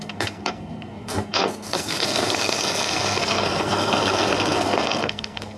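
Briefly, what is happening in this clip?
Stick-welding arc from a Smarter TIG-180S DC inverter welder set to its 180 A maximum. There are a few short scratches as the electrode is struck.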